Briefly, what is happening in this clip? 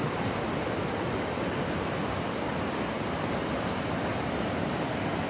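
A small waterfall on a mountain creek, water rushing over rocks in a steady, unbroken rush.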